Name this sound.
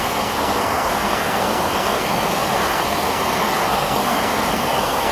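noise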